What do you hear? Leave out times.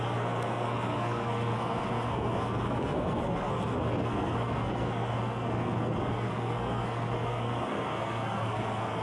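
Fishing boat's motor running at a steady speed under way, a constant low hum, with water and wind rushing past the hull.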